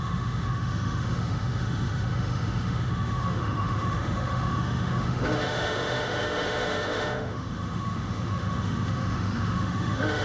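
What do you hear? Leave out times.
Nathan K5HLB five-chime air horn on CP 8706 blowing the grade-crossing signal as the train approaches: two long blasts, a short one.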